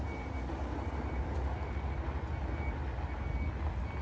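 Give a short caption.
Large dump truck reversing.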